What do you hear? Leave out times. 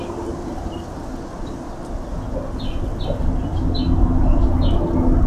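Wind rumbling on the microphone.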